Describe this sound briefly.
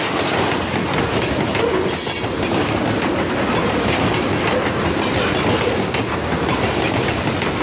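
Freight train of loaded tank cars rolling past at close range, a steady rumble with wheels clicking over rail joints.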